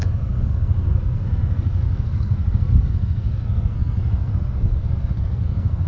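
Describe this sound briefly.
Wind buffeting the microphone: a steady, unevenly fluttering low rumble.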